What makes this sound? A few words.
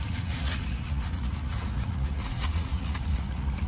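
paper wrapper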